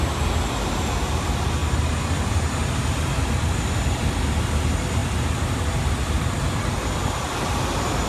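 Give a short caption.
Cabin noise of a small high-wing aircraft in flight: the engine and propeller make a steady low drone under the rush of air, with a thin high whine on top.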